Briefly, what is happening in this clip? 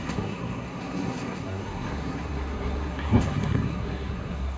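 Ratchet strap being worked by hand.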